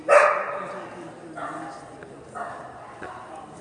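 A dog barking loudly once, about a third of a second in, the bark echoing in a large indoor arena, followed by two quieter calls.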